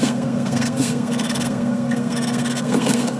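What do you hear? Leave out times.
Graphite pencil scratching across drawing paper in irregular runs of short sketching strokes, with a few light taps of the pencil on the page. A steady low hum runs underneath.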